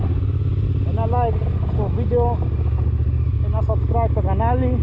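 Motorcycle engine running steadily at low revs as the bike rides slowly through a roundabout, a constant low drone with a man's voice over it.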